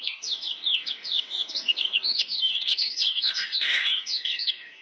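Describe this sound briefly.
Kecial kuning (Lombok yellow white-eye) singing long runs of fast, high twittering notes.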